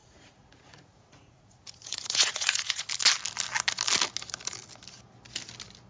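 Foil trading-card pack wrapper crinkling for about two and a half seconds, beginning about one and a half seconds in, with one light tick after it.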